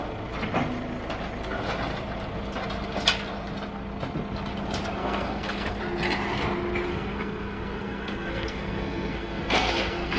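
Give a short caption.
Bobcat skid-steer loader's engine running steadily, its pitch shifting a few times as it works. Scattered sharp bangs and clatters of demolition debris are grabbed and dropped by the grapple.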